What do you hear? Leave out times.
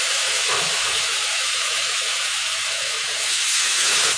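Lemon juice mixed with turmeric sizzling and hissing in hot tempering oil in a kadai.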